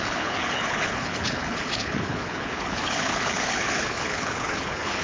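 Steady background road traffic, with a few light clicks in the first couple of seconds.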